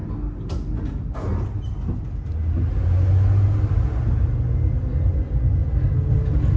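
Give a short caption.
Tram running on its rails, heard from aboard.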